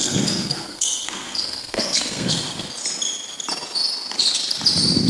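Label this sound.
basketball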